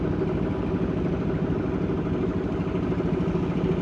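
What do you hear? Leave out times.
A small boat engine running steadily at cruising speed, with a fast even firing beat.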